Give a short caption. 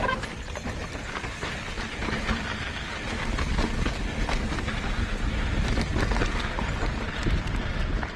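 Mountain bike rolling fast over a rough trail: tyres crunching over rock and gravel, with the chain and frame rattling in a constant stream of clicks and knocks over a low rumble.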